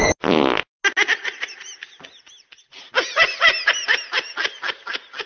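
A short fart-like sound about half a second in, then a person laughing hard in quick repeated bursts.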